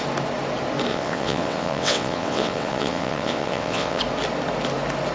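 A raw serrano pepper being bitten and chewed: quiet, irregular crisp crunches.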